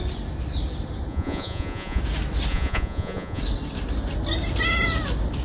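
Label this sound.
cat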